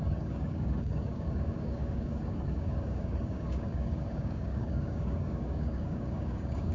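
ThyssenKrupp TE-GL traction service lift car travelling down its shaft: a steady low rumble of ride noise in the cabin. A faint tick about halfway.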